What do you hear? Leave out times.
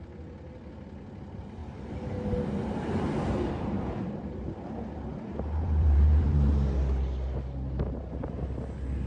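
Motor vehicles passing on a nearby road.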